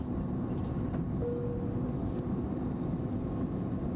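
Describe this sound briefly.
Steady cabin noise of an Airbus A330 airliner descending on approach, heard inside the cabin by the wing.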